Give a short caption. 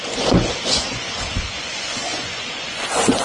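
Large knife cutting through a crusty bread sandwich on a wooden cutting board: the crust crunches and rasps under the blade.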